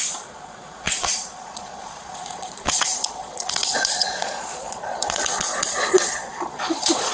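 Metal handcuffs being closed on a person's wrists: sharp metallic clicks of the ratchet, single clicks spread out with a quick run of several about five seconds in.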